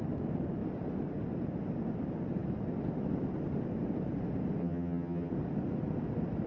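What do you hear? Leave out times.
Kawasaki Vulcan S 650's parallel-twin engine running steadily at cruising speed on the highway, blended with the even rush of wind and road noise.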